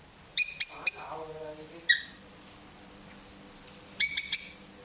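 Peach-faced lovebirds giving sharp, shrill chirps in quick runs: four or five about half a second in, a single chirp a second later, and another quick run a little past three and a half seconds in.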